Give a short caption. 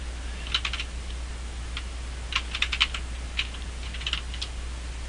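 Computer keyboard typing: several short bursts of keystrokes, faint, over a low steady hum.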